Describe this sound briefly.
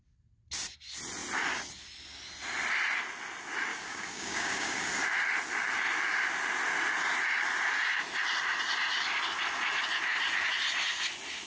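Compressed-air blow gun hissing in a loud, uneven blast, drying phosphate solution off freshly sandblasted metal parts.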